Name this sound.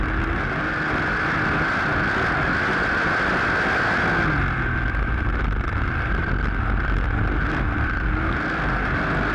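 race car engine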